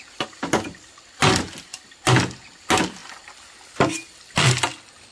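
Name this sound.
chopping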